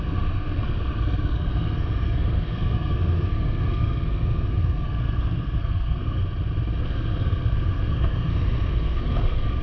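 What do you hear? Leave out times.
Motorcycle engine running on the move, its pitch drifting gently up and down over a loud, steady low rumble.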